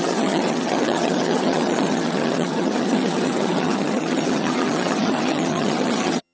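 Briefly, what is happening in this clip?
Steady rushing noise of a steam train running alongside at close range, with no separate exhaust beats standing out.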